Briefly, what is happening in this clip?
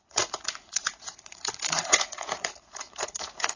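Foil wrapper of a Pokémon trading-card booster pack being torn open and crinkled in the hands as the cards are worked out.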